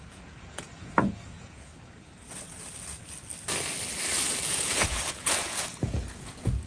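Thin plastic bag crinkling and rustling as hands wrap a ball of dough in it, starting about halfway through with irregular crackles. One sharp knock about a second in.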